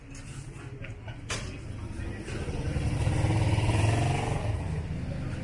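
A motor vehicle engine passing close by, growing louder to a peak about four seconds in and then fading, with a couple of short knocks before it.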